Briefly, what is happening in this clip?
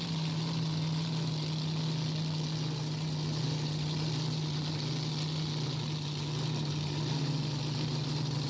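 Car engine idling steadily with a low, even tone.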